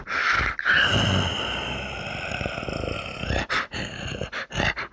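A creature's rasping, growling roar, held for about two and a half seconds from about a second in, followed near the end by a run of short sharp clicks and snaps.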